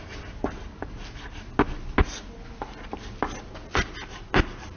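Chalk writing on a chalkboard: faint scratching strokes punctuated by several sharp taps of the chalk against the board.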